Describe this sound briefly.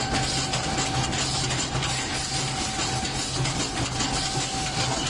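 Mechanical paper plate forming machine running at high speed: a steady, dense clatter from its rapid forming strokes, over a steady whine and a low hum.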